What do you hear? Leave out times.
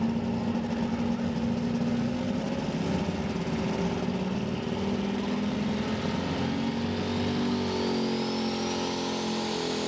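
Modified two-wheel-drive pulling truck's engine running hard under load during a sled pull.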